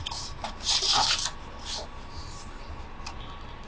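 The page of a hardcover picture book being turned by hand: a brief paper rustle about a second in, with a few faint clicks of handling around it, otherwise near silence.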